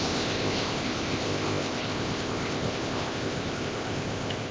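Loud, steady rushing noise, like static or heavy wind on the microphone, that cuts off suddenly near the end.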